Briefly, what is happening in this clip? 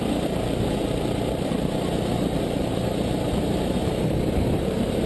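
Sodi rental kart's engine running hard through a race, heard on board, a steady loud drone that changes little in pitch, with other karts running close by.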